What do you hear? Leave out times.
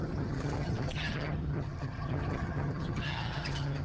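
A boat's engine running with a steady low hum, under wind buffeting the microphone, with a few short knocks along the way.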